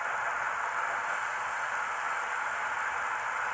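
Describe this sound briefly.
Fleischmann N-scale model of the BR 716 Beilhack snow blower running slowly along the track with a steady hiss that grows slightly louder as it comes closer.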